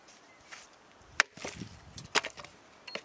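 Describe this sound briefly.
An axe chopping and splitting firewood logs.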